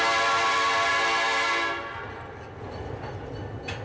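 Train whistle blowing one long note of several tones over a hiss for about two seconds, then dying away into a low rumble.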